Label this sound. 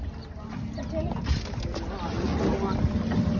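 rowboat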